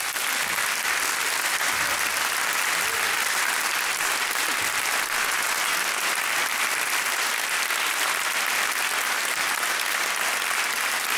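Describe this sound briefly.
Concert audience applauding steadily.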